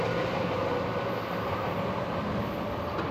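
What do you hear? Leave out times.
Nankai limited express Southern electric train pulling away, its traction motors whining steadily up in pitch as it gathers speed over running noise from wheels on rails.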